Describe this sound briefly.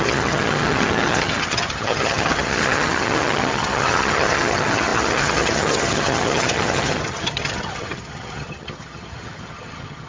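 Road traffic on a wet road: tyres hissing and vehicles running past.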